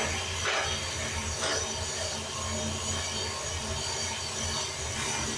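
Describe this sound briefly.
Prototype drum coffee roaster running with green beans tumbling in the drum: a steady mechanical hum and rattle, broken by a few short sharp snaps.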